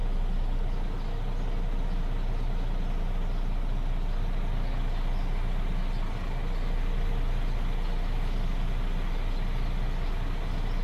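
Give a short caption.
Renault truck's diesel engine idling steadily just after start-up, running as the gearbox software calibrates the clutch engagement position.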